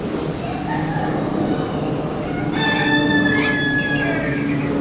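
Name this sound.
rooster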